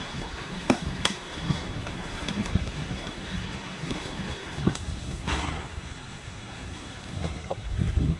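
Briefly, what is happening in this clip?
Horses walking along a dirt forest trail: irregular hoof knocks over a steady low rumble of movement noise.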